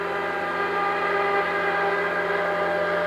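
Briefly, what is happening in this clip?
Steady hum of small electric propeller motors, several steady pitches sounding together without a break.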